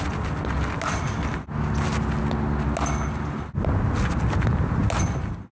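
Cricket bat striking the ball in practice nets: four sharp cracks about a second or two apart, some with a brief high ring, over steady outdoor background noise.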